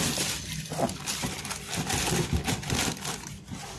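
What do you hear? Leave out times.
Thin tissue wrapping paper crinkling and rustling as it is handled inside a cardboard shoebox.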